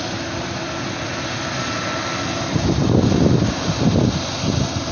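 Claas Jaguar 820 forage harvester running steadily as it chops maize. Irregular low rumbles join in from about three seconds in.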